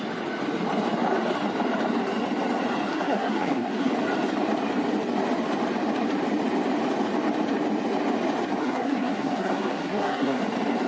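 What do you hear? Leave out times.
JR 205 series electric commuter trains passing on a curve. The first rolls by close with the clickety-clack of wheels over rail joints and fades away.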